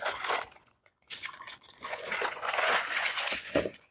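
Crackling plastic of an Indomie Mi Goreng instant-noodle packet being handled and emptied into a plastic bowl. Dry noodles and seasoning sachets slide out, with a short pause about a second in.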